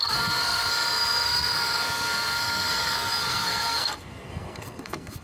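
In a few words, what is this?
cordless drill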